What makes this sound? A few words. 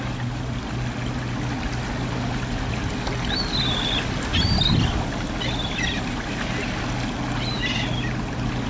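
ship engine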